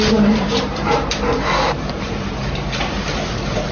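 A Labrador whimpering, mixed with a woman's voice in the first half second, then a quieter stretch with a few faint clicks.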